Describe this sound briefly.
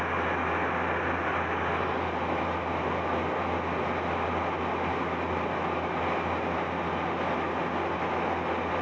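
Korail Gyeongchun Line electric train running, heard from inside the carriage: a steady rumble of wheels on rail with a low hum underneath.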